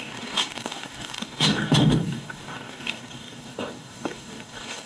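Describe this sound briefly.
Stew sizzling in a cast-iron pan as hot water is poured in, with a wooden spatula stirring and knocking against the pan in a series of sharp clanks.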